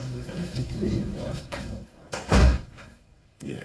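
A single short, loud thump about two and a half seconds in, over faint low background sound.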